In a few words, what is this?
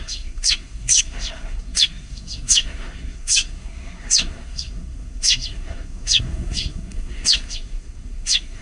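sparrow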